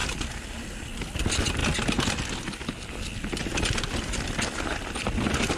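Downhill mountain bike rolling fast over a rough dirt-and-rock trail: steady tyre and ground noise with a low rumble, and constant rattling and clicking of the chain and bike parts over the bumps.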